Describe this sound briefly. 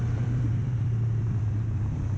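2008 Kawasaki Z750's inline-four engine running steadily under way.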